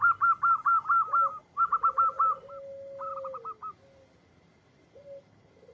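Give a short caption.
Zebra dove (perkutut) cooing.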